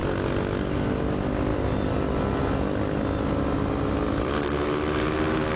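Honda 160 single-cylinder four-stroke motorcycle engine running steadily at road speed under throttle, with wind on the microphone and a second motorcycle alongside. About four and a half seconds in, the engine note dips briefly and climbs again.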